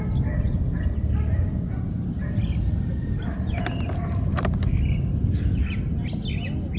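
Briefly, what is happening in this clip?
Small birds chirping, over a steady low rumble.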